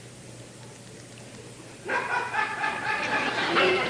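Low steady hall hum, then about two seconds in a theatre audience breaks into laughter and chatter that carries on.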